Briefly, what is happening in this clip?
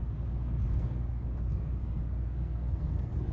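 Steady low rumble of a van driving at highway speed, heard from inside the cab: engine and road noise.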